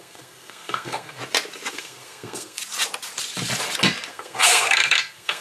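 Plastic paper trimmer being handled and set in place on a cutting mat: scattered clicks and knocks, the sharpest about four seconds in, followed by a short rustle of a sheet of vellum.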